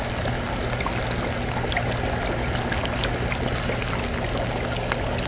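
Aquarium water trickling and bubbling, with many small scattered pops of bubbles at the surface, over a low steady hum from the filter.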